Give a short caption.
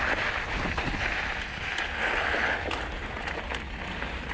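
Mountain bike riding over rough dirt and rocky singletrack: a steady rush of wind on the microphone over the low rumble of the tyres rolling and the bike rattling on rocks, with small knocks.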